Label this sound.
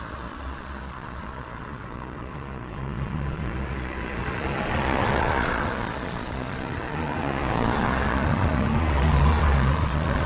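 jet airliner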